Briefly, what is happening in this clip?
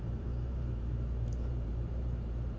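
Chihuahua puppies at play.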